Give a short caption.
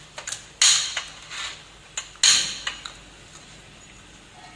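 Irregular sharp clicks and knocks of cookware and a portable gas stove being handled and set up.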